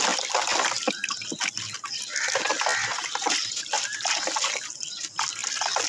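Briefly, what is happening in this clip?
A block of dry red dirt crumbling in the hands.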